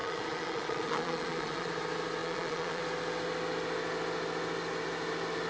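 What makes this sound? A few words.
piling rig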